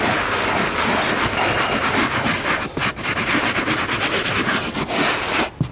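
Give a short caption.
A hand rubbing baking soda into a car's carpeted floor mat, a steady scratchy scrubbing.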